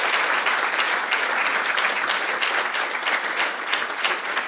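Audience applauding, many hands clapping together and easing off slightly near the end.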